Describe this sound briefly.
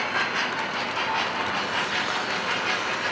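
O-scale model freight train rolling on three-rail track.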